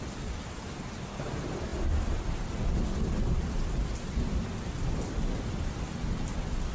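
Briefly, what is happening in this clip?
Steady rain with rumbles of thunder.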